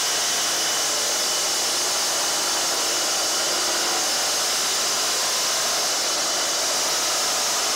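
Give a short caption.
Electric bench saw with a circular blade running steadily while it cuts through a large horse conch shell, a continuous high-pitched grinding hiss.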